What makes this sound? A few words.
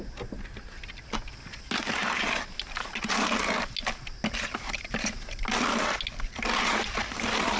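mud slurry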